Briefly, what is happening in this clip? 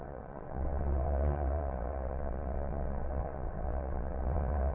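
Carburetted car engine idling, heard from inside the cabin.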